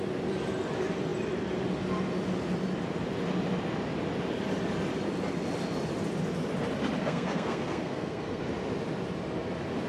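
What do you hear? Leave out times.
Freight train of covered hopper cars rolling past close by on a curve: a steady loud rumble of wheels on rail.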